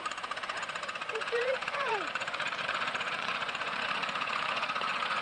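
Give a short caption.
Two miniature live steam locomotives double-heading a passenger train, their exhausts chuffing in a fast, steady rhythm as they pass.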